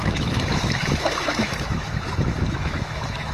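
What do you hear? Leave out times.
Shallow river running over a gravel and stone bed, a steady rushing wash, with wind buffeting the microphone in uneven low gusts.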